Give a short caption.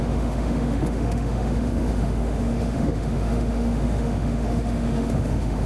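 Hotchkiss M201 jeep's four-cylinder side-valve engine running at road speed from the driver's seat, with a steady low rumble underneath.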